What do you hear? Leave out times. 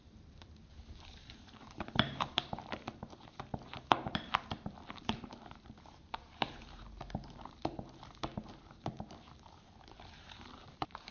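Silicone spatula folding chiffon cake batter (egg-yolk mixture into meringue) in a glass bowl: soft wet squelching with many irregular sharp clicks.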